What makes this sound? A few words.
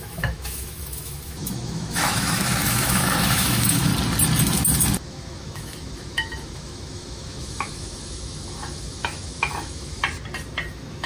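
frying egg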